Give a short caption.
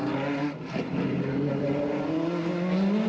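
Race car engines at full effort on a hill climb, pitch climbing hard through the gears and dropping as they brake for corners. First a Porsche 911-based GT car.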